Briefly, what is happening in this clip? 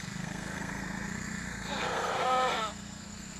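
Goats bleating.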